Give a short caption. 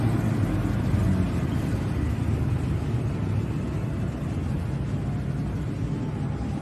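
City road traffic going past.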